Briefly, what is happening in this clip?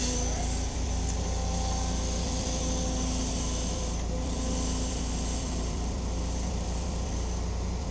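Small engine of a towable boom lift running steadily under load, with a faint whine that shifts slightly in pitch as the boom moves.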